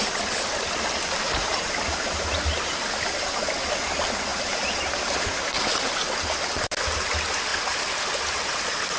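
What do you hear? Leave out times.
Shallow stream running over rocks, a steady faint rush of water, with a few light knocks and handling sounds scattered through it.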